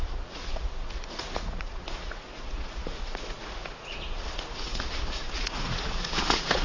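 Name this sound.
footsteps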